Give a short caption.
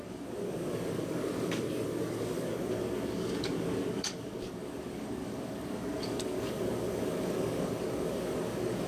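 Gas forge burner running with a steady, even noise, with a few scattered sharp hammer strikes on a hot chisel cutting teeth into a hot steel bar held in a vise.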